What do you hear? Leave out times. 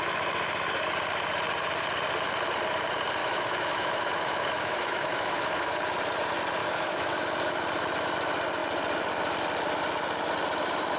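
Single-cylinder diesel engine of a two-wheel walking tractor running steadily as the machine works with its cage wheels through a flooded rice paddy.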